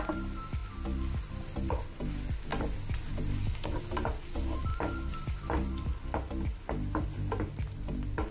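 Wooden spatula stirring and scraping wet spinach and moong dal around a nonstick frying pan, about two strokes a second, over the sizzle of the food cooking in the pan with its freshly added water.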